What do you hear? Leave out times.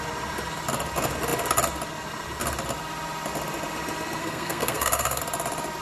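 KitchenAid electric hand mixer running steadily, its wire beaters whipping thick French meringue in a glass bowl, with louder rattles now and then.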